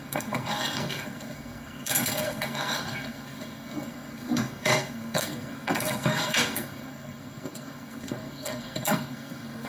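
A metal utensil scraping and clinking against a small enamel pot while sliced almonds are stirred gently through sticky caramel to make nougatine. The scrapes come in short spells, with a few sharp clinks in the middle.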